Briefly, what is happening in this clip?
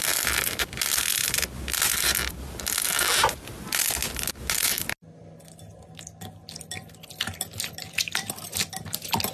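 Hands working slime, heard across several short clips.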